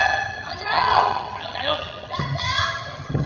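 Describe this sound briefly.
Several short, high-pitched shouts in a large hall, one after another.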